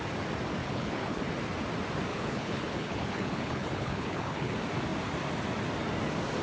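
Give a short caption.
Steady rushing of water: an even hiss that holds one level throughout.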